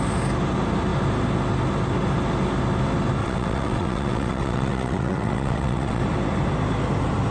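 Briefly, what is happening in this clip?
Detroit Series 60 six-cylinder diesel of a Freightliner Columbia running steadily to power the HIAB knuckleboom crane's hydraulics while the boom extends.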